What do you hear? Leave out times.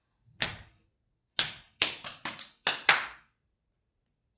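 Sharp hand claps and slaps of body percussion, in an uneven rhythm. Quick runs of several strokes alternate with single strokes and short pauses.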